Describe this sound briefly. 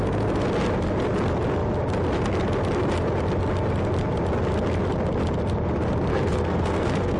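Motorcycle engine running at steady road speed under heavy wind buffeting on the microphone.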